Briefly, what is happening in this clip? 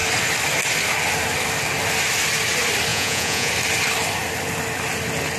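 Vegetables and fish-head masala sizzling in hot oil in a wok as they are stirred and sautéed, with a few light scrapes and clicks of the spatula against the pan.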